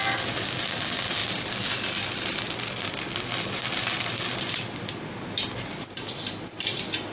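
Coconut oil heating in a wok, sizzling and crackling faintly with many fine pops. It dies down toward the end.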